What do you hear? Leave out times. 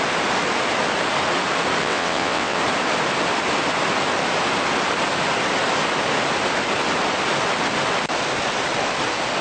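Water falling and rushing over rocks in a mountain cascade, a loud, steady rush.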